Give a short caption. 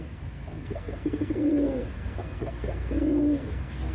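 Domestic pigeon cooing over and over, about five phrases in all. Each phrase is a quick run of short stuttering notes that ends in a longer, drawn-out coo.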